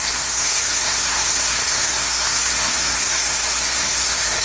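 Pieces of yellowtail snapper fillet sizzling steadily in hot oil, butter and garlic in a cast iron skillet.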